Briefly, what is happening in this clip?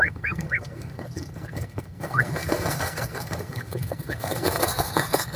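Grey francolins dust-bathing in dry soil.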